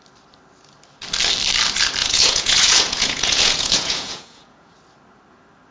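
A Topps Chrome trading-card pack wrapper being torn open and crinkled by hand for about three seconds, starting a little over half a second in.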